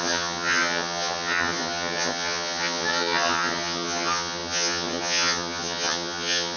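Street cats meowing a few times in short calls, over a steady hiss with scattered light clicks and rustles.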